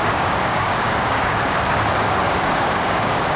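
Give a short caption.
Steady road traffic noise: cars and trucks driving through an intersection, their engine and tyre noise blending into an even wash of sound.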